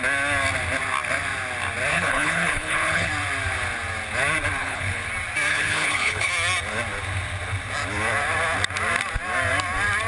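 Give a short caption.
Suzuki RM250's two-stroke single-cylinder engine revving hard, its pitch climbing and dropping over and over through the gears and turns of a motocross race, heard from the rider's helmet.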